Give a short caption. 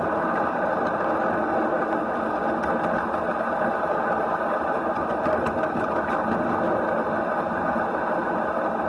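1/8-scale live-steam model of a DB Class 23 locomotive running along its track, heard up close on its frame.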